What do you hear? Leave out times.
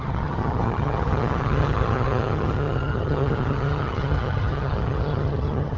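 City street traffic at an intersection: a steady rumble of cars.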